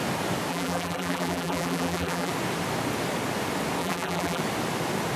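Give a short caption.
Forest stream flowing over rocks and small cascades: a steady, unbroken rush of water.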